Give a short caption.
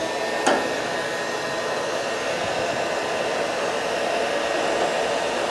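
Electric heat gun blowing steadily, used to soften the adhesive behind a fender emblem.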